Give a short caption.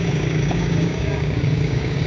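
Steady low engine drone.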